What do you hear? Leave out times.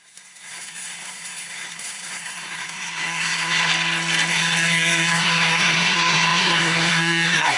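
Thermomix blade motor grating chocolate couverture at high speed, loud.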